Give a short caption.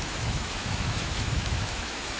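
Outdoor noise: a steady hiss with irregular low rumbling surges, as of wind buffeting the microphone.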